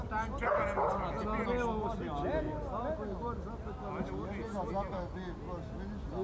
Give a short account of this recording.
Russian boule is a rougher version of the French game, with more contestants, longer distances to throw and more jumping while doing so. Big dogs play in the background